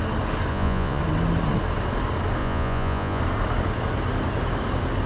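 Motorcycle engines idling while stopped in traffic, a steady low rumble with background road noise.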